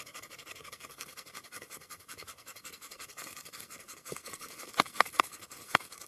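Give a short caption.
Rapid, continuous scraping of a striker along a ferro rod into a pile of dry leaves and tinder to throw sparks for lighting a fire.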